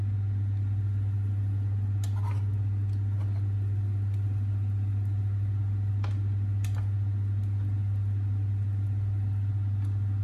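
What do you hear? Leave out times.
A steady low hum, with a few light clicks and scrapes of a spatula and spoon on the griddle and cutting board.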